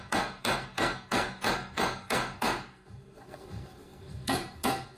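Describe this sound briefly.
A hammer strikes steel held in a bench vise, driving washers onto a steel rod.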